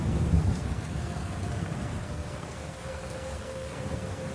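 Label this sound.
thunderstorm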